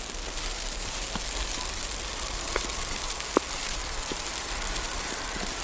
Snow falls on my umbrella as I record the chiming of the bells.Recorded with Zoom H4n.